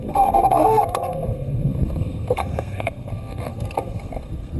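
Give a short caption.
Road bike descending a rough, gravelly mountain road: wind rushing over the microphone and tyre rumble.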